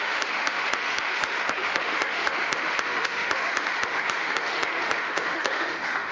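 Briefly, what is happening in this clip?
Audience applauding.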